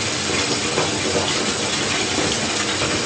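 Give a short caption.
Bathtub tap running steadily, water pouring into a filling bathtub.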